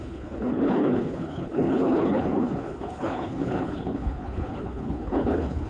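E233-series electric commuter train running between stations, heard from inside the front car: a steady rumble of wheels on rail with repeated louder swells of wheel noise every second or so.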